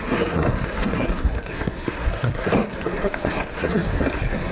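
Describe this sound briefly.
Mountain bike riding down a rough rocky trail.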